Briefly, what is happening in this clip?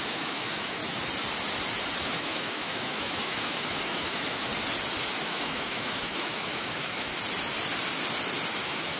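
Waterfall sheeting down a steep sloping rock face: a loud, steady, hissing rush of water.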